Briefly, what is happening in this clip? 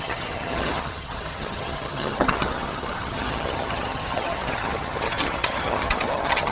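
Light handling clinks and knocks of a ceramic tandoor lid and a metal kebab-skewer rack.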